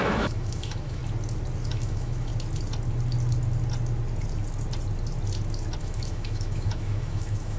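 Darkroom ambience: irregular water drips over a steady low hum. Under half a second in, a louder, noisier background cuts off abruptly.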